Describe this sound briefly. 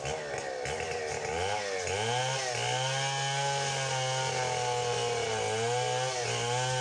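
Large two-stroke Stihl chainsaw running.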